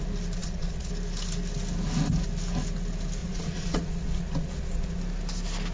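Light crinkly rustling and faint ticks over a steady low hum, with one sharp click a little over two seconds in and a softer click near four seconds.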